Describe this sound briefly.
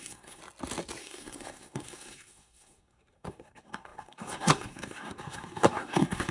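A cardboard trading-card blaster box being pulled and torn open.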